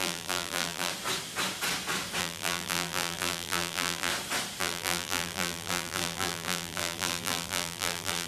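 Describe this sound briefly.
Darjeeling Himalayan Railway narrow-gauge steam locomotive working hard with a heavy three-coach train on the climb.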